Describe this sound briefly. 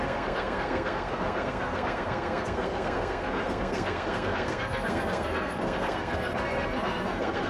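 Durango and Silverton narrow-gauge passenger train running along the track, heard from aboard a coach: a steady rumble from the wheels and running gear with many small rail clicks throughout.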